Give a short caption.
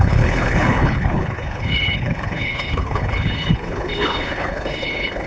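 Forklift engine running and revving up and down as it carries IBC totes.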